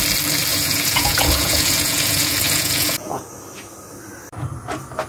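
A steady, loud hiss that cuts off abruptly about three seconds in, followed by a few light knocks.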